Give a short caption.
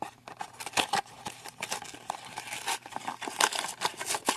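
Blister-card packaging of a die-cast toy car being torn and crinkled open by hand: a dense, irregular run of crackles, snaps and tearing.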